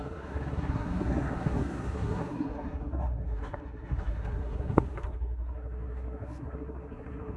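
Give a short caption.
Engine and road noise heard from aboard a moving vehicle: a steady engine hum over a low rumble.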